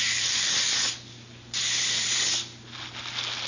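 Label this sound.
hairspray can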